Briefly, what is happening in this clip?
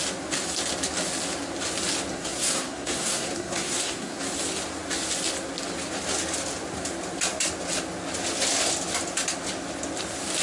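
Clear plastic zip-lock bag crinkling and rustling as it is rubbed over short waved hair in repeated, irregular strokes, the finishing step that lays down 360 waves. A steady low hum runs underneath.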